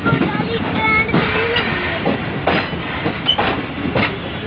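Passenger train coaches rolling past close by, their wheels clacking over the rail joints in repeated knocks, with several brief high-pitched squeals from the wheels.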